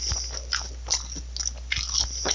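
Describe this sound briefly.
Close-miked chewing.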